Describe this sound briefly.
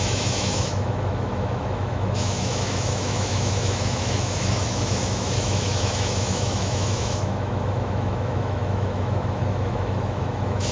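Air spray gun hissing as paint is sprayed onto a truck rear axle, over the steady rush of a paint booth's ventilation fans. The spray hiss stops and starts several times as the trigger is let off.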